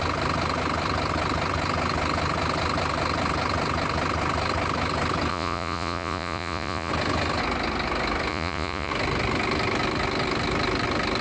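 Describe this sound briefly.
Diesel engine of a 2009 Scania P-series truck idling steadily, heard close up at the open engine bay with the cab tilted forward, with an even rhythmic diesel clatter.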